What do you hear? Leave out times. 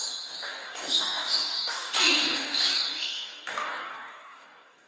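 Table tennis ball clicking off rackets and the table, each hit ringing in the hall.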